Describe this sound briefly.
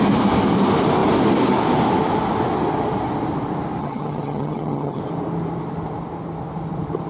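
Train passing on the line.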